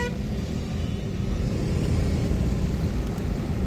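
A short vehicle horn toot right at the start, then the steady low rumble of a car driving, heard from inside the car's cabin.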